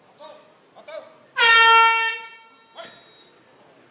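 A loud horn blast lasting just under a second, a single steady pitched tone, sounding about one and a half seconds in as the signal to start the round. Short snatches of voice come just before and after it.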